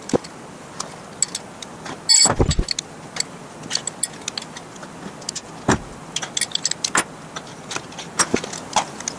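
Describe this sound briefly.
Steel hand tools clinking and knocking against engine parts during an engine teardown: scattered short metallic clicks and clanks.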